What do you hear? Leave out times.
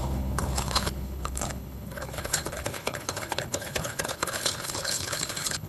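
Small wire whisk clicking and scraping against a glass bowl, briskly mixing matcha, sugar and water into a smooth liquid.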